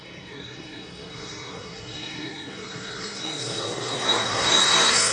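Boeing T-7A Red Hawk's single GE F404 turbofan running as the jet rolls along the runway, a steady jet rush with a thin high turbine whine. It grows louder as the jet comes closer, loudest about four and a half seconds in.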